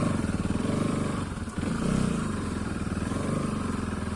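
Bajaj Pulsar NS200's single-cylinder engine running while being ridden, its revs rising and falling with the throttle, with a brief dip in revs about one and a half seconds in.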